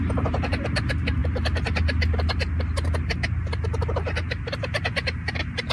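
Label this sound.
chicken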